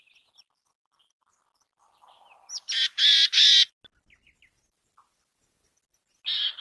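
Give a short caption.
Mountain chickadee calling: short runs of harsh, buzzy notes.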